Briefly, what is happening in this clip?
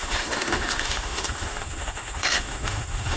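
Several light clinks of hard objects, a few with a short ringing tone, against a steady background hiss.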